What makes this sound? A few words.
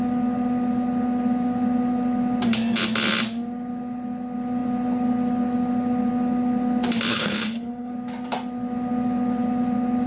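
welder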